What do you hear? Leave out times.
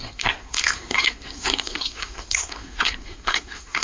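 Close-miked chewing of ice cream and chocolate cake.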